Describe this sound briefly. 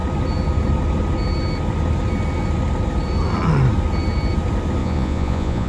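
Hyundai HX520L tracked excavator running.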